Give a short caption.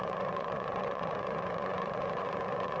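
A motor running steadily: a continuous mechanical hum with several fixed tones and no change in speed.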